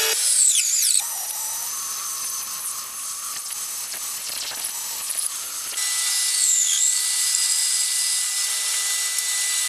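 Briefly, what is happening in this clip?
Woodworking machines in sequence.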